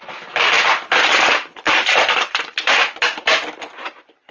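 Thin embossed faux-tin plastic backsplash panel being pried and peeled off a wall, flexing and tearing away from its adhesive in several loud bursts, with a short lull near the end.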